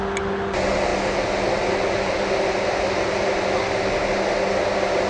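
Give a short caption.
Steady machine noise.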